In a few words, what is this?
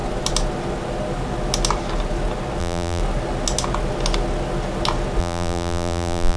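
computer mouse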